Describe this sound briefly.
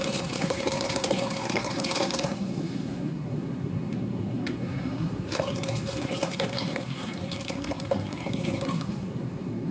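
Hot water poured from an electric kettle into a multicooker's inner bowl, filling it.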